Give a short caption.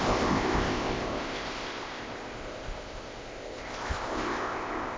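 Gentle surf breaking and washing up a sandy beach, rising and falling in slow swells as each wave comes in.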